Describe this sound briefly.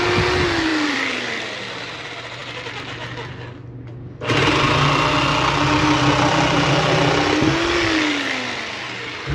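Bauer orbital jigsaw on its first orbital setting cutting a curved scroll cut in oak, in two runs.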